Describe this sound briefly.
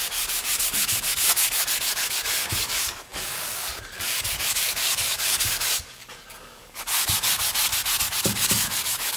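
Sanding sponge rubbed by hand back and forth over a white-primed, black-glazed oak cabinet door: a dry, scratchy sanding sound in long runs with a few short pauses. The sanding takes the surface whiter while the black glaze stays dark in the open oak grain.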